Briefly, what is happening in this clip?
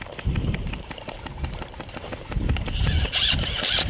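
Wind rumbling on a GoPro Hero helmet camera's microphone, with rustling and handling noise as the wearer moves, and scattered sharp clicks.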